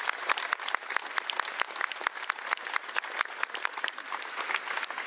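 Applause from a crowd, many hands clapping at once, dying away near the end.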